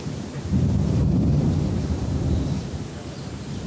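A low rumble that swells about a second in and fades away over the next two seconds.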